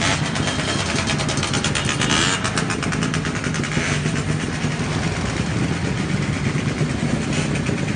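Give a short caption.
A column of classic motorcycles and scooters riding past one after another, their engines running steadily in an overlapping drone.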